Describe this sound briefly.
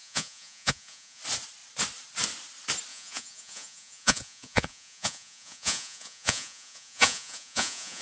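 Machete chopping through ferns and brushy undergrowth.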